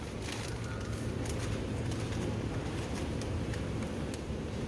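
Steady low hum of a supermarket freezer aisle, with scattered clicks and crinkles of a plastic-wrapped food pack being handled at an open freezer door.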